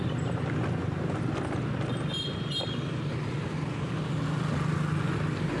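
Motorcycle engine running steadily while riding along a road, with wind rushing over the microphone. Two brief high chirps sound about two and a half seconds in.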